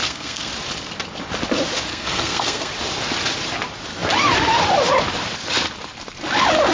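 Tent fabric rustling and a zipper being drawn in a few long, uneven pulls in the second half, as a tent cover is lowered and closed.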